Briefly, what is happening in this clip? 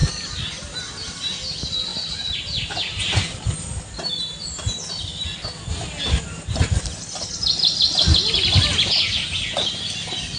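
Birds chirping and calling on and off, with scattered clicks and knocks.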